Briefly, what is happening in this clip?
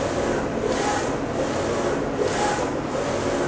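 WER A1 ED6090UV LED flatbed UV printer printing.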